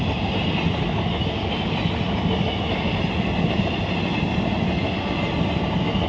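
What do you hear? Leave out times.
An Indian Railways train hauled by twin electric locomotives passing close by: the steady rumble and wheel clatter of its coaches on the rails.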